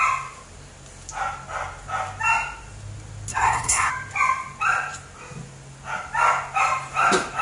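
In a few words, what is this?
dog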